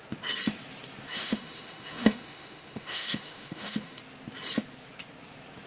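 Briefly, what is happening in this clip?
A plastic scratcher tool scraping the coating off a scratch-off lottery ticket. It starts with a quick, fluttering run of light rubs.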